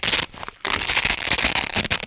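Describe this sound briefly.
Velcro hook-and-loop circles being ripped apart again and again close to the microphone.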